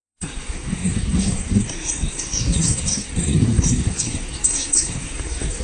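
Small birds chirping rapidly in short, high, falling notes, over low irregular rustling close by; a single sharp click about five seconds in and a low, drawn-out call near the end. The sound cuts to silence for a moment at the very start.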